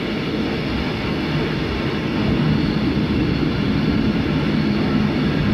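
A freight train's wagons rolling past, with a steady noise of wheels on rails that swells slightly about halfway through.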